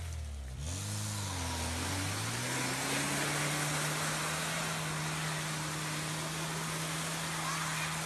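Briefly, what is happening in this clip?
UAZ 469 off-roader's engine revving hard as it churns through deep mud.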